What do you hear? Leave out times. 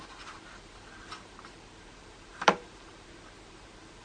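A sheet of white cardstock handled and laid onto a Cricut cutting mat: soft paper rustling and scraping.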